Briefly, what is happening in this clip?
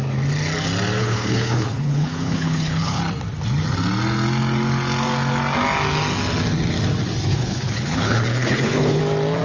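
Chevy pickup truck engine revving while the truck churns through a mud bog, its tires throwing mud and water.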